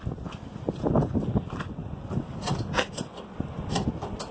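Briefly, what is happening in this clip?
A ratchet strap's ratchet being worked.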